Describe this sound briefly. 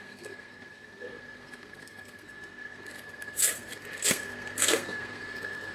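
A metal spoon clinking and scraping against a bowl of noodles.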